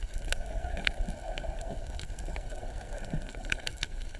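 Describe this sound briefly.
Underwater water noise picked up by a submerged camera.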